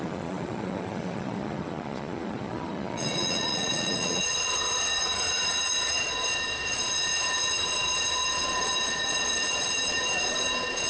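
Traffic noise from a city street, then a steady high ringing tone with a stack of overtones starts about two and a half seconds in and holds unchanged. The street noise cuts out about a second after the tone begins.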